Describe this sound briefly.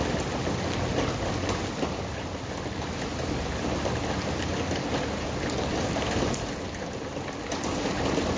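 Steady rain falling, with scattered sharp drop hits close by.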